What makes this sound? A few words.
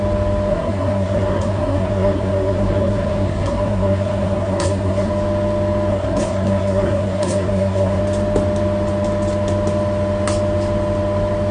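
machine hum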